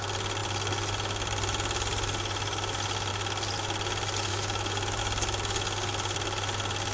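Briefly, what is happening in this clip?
Steady motor hum with an even hiss and a few fixed whining tones, unchanging throughout, dubbed over a silent Super 8 film.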